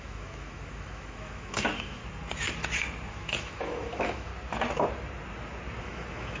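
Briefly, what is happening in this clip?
Spring-loaded desoldering pump (solder sucker) being cocked and fired against a circuit board, drawing solder off a potentiometer's pins.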